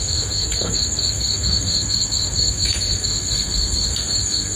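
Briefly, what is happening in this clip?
Night insects, crickets chirping.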